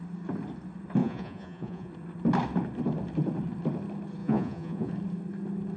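Three sudden knocks over a steady low hum, about a second, two and a half, and four and a half seconds in, the middle one loudest.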